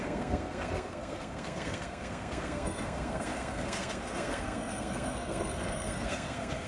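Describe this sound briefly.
Gothenburg M28/M29 high-floor trams passing close by over wet street track, wheels clattering over rail joints and points.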